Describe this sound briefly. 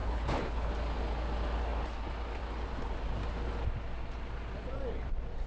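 Indistinct voices and chatter over a low, steady rumble.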